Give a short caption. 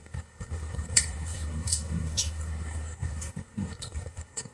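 Shrimp being peeled by hand: scattered small cracks and clicks from the shells, over a steady low hum.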